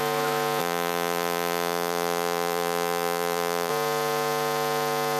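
A steady electrical hum at one unchanging pitch, with a row of buzzy overtones above it.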